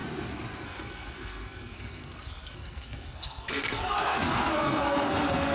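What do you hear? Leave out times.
Basketball game sound in an arena: a ball bouncing on the hardwood and clicks from play on court.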